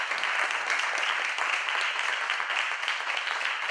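Audience applauding: many hands clapping steadily, starting to die down near the end.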